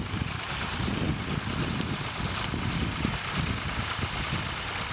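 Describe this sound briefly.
Fordson Model N tractor's engine running steadily under load as it pulls a plough through stubble.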